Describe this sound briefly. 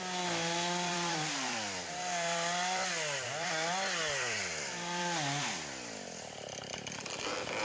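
Husqvarna 460 two-stroke chainsaw running at full throttle as it cuts into a hanging hickory limb. The revs fall away and pick up again several times as the throttle is let off and reapplied.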